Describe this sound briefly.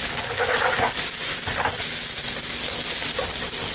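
Cabbage, mushrooms and peppers sizzling in hot oil in a frying pan while being stir-fried with wooden chopsticks.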